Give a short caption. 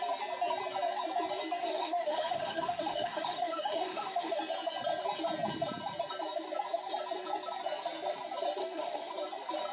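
Dozens of traditional Provençal sheep and goat bells (platelles, piques, clavelas, redons) clanking together without pause as a large flock of Merino d'Arles sheep and Rove goats walks along.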